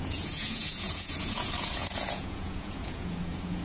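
Water poured from a steel bowl into a glass bowl of dry split black gram to soak it, a splashing trickle that runs for about two seconds and stops. A second pour, over rice, starts at the very end.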